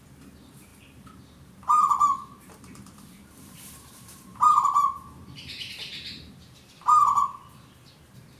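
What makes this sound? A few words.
zebra dove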